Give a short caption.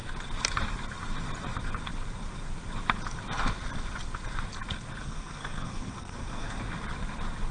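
Mountain bike rolling fast down a dirt trail: a steady low rumble of tyres and air.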